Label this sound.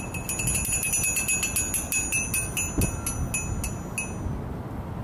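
metal percussion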